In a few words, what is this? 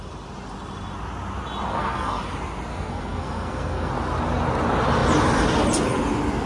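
SUV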